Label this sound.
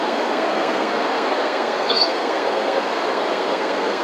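songbird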